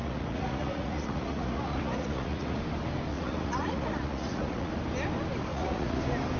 Outside Bodega, Corner of Rockaway Avenue & Sumpter Street, Ocean Hill, Brooklyn, NY, USA - B.E.E.S. - MaD Community Exploration Soundwalk 1
Anthrophonic soundscape outside corner bodega, near the oldest school public school building in Brooklyn, NY, which houses the new Brooklyn Environmental Exploration School. Captured during a Making a Difference workshop, facilitated by Community Works, which models tools for connecting students to communities. 6 minutes, 12 sec. Metallic sound at 115 sec. in is the door of the bodega.